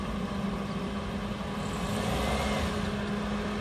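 Suzuki Wagon R hatchback's engine running under load as the car crawls up out of deep ruts in loose dirt, steady and getting a little louder about halfway through.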